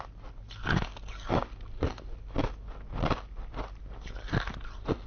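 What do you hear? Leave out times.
Close-miked crunching of hollow ice being bitten and chewed.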